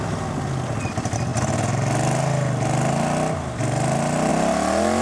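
Lifted golf cart's V-twin engine revving as the cart drives. The revs drop briefly about three seconds in, then climb again near the end.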